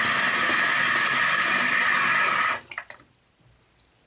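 Bathroom faucet running into a sink already full of water, a steady rushing splash that is shut off abruptly a little under three seconds in. A few faint drips follow.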